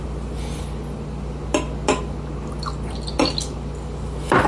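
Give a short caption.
Small glass beakers clinking against each other and the countertop as they are picked up, poured and set down, several separate clinks.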